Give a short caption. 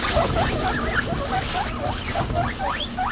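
Guinea pigs wheeking.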